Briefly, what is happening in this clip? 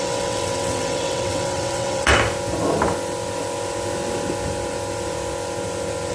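Steady hum made of a few fixed tones.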